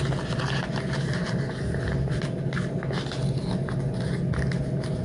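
Sheet of paper rustling and crinkling in the hands as it is folded and creased, with scattered soft ticks, over a low steady hum in the room.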